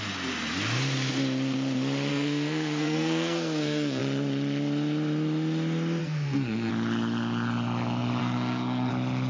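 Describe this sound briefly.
Škoda 120 GLS rally car's four-cylinder engine driven hard.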